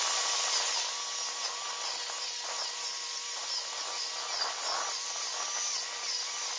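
Angle grinder grinding a weld pass off a steel pipe, its whine wavering in pitch as it bears down. The pass was run too cold and is being removed.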